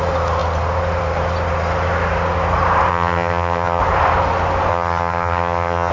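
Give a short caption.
New Holland T7060 tractor's six-cylinder diesel engine running steadily under load while pulling a reversible plough through the soil.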